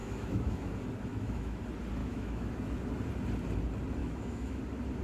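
Steady low rumble of engine and tyres from a vehicle moving at highway speed, heard from inside its cabin.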